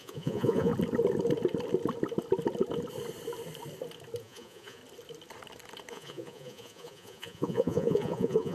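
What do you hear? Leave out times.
Underwater sound picked up by a camera submerged in the sea.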